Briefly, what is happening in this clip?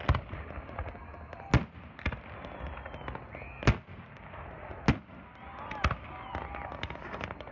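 Aerial fireworks shells bursting in a display.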